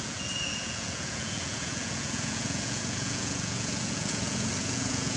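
Steady low rumble of motor traffic with a wavering engine hum, growing a little louder toward the end.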